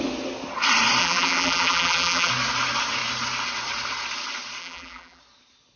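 2005 Eljer Newark 1.6-gallon tank toilet flushing: a loud rush of water that swells about a second in and dies away over the next four seconds, followed by a quieter hiss as the tank begins to refill.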